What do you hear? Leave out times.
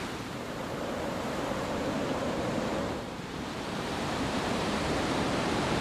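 Class IV whitewater rapid: a steady, loud rush of water churning over boulders.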